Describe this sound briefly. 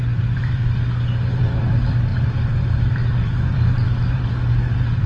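A steady low hum with a light hiss above it, unchanging, like a fan or ventilation unit running.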